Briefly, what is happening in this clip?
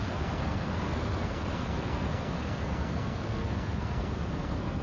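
Steady rush of a waterfall cascade pouring over rocks.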